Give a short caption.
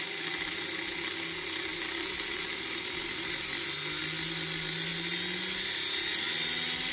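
Scalextric Porsche 917K's Spanish-made RX electric slot-car motor running free with the rear wheels lifted.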